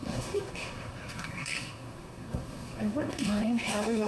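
Three short hissing spurts from an aerosol can of Krylon webbing (marbleizing) spray, each lasting well under a second, the last one the longest and loudest, near the end.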